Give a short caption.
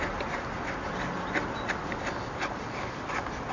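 Windshield mounting bracket parts being handled and fitted by hand against the base plate.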